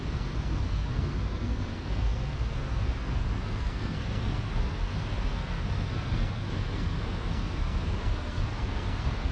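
Seljalandsfoss waterfall plunging into its plunge pool, heard close up from behind the falls: a steady, even rush of falling water.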